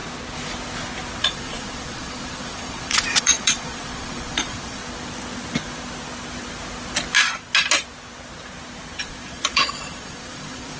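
Spoon and fork clinking against a bowl and plate while eating: scattered sharp clinks, the loudest a quick group of three about six and a half to seven and a half seconds in, over a faint steady hum.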